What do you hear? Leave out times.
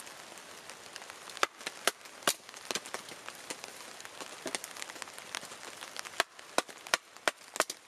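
Hatchet chopping at the edge of a split wooden shingle stood on a chopping block, trimming off the sapwood.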